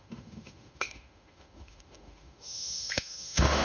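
Propane hand torch being lit with a lighter: a small metallic click about a second in, then a high hiss of gas from the opened torch valve, a sharp click of the lighter, and the torch catching near the end and burning with a loud steady rushing noise.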